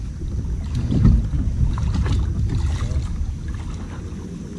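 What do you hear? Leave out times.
Wading and splashing in shallow water beside a plastic pedal fishing kayak, with scattered knocks on the hull and wind buffeting the microphone.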